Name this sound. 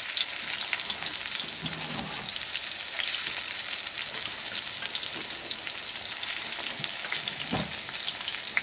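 frying pan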